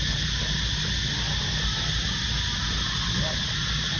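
Steady insect chorus: a continuous high-pitched drone that holds at an even level over a low background rumble, with one faint short chirp about three and a half seconds in.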